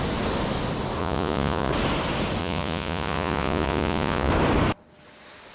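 Ocean surf washing onto the beach with wind blowing across the microphone, a loud steady rush that builds slightly and then cuts off abruptly about four and a half seconds in, leaving fainter surf.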